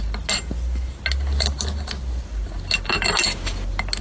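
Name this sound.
metal tools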